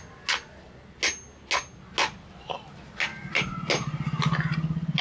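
Hammer striking metal, about ten sharp ringing blows at an uneven pace of roughly two a second, as a rat trap is shaped by hand. A low steady hum comes in over the last part.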